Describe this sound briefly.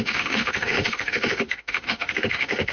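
Fast typing on a computer keyboard, a rapid stream of key clicks at about 85 words per minute.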